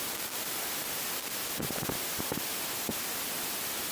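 Steady hiss of recording noise, with a few faint clicks about halfway through.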